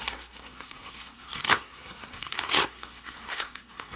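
Packaging crinkling and crackling as it is handled and opened by hand, in irregular strokes with a few louder crunches about midway.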